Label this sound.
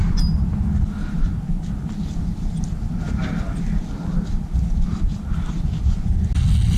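aerosol spray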